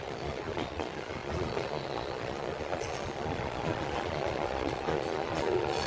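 Wheels of a moving Indian Railways express passenger coach clattering over rail joints and points, heard from the coach's open doorway: a steady loud rumble with irregular clickety-clack knocks. A brief high-pitched squeal near the end.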